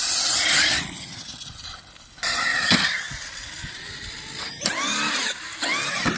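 RC monster truck's electric motor and drivetrain whining at full throttle, with a sharp knock about three seconds in. Near the end come two quick revs that rise and fall in pitch: the throttle blipped while the truck is in the air off a jump.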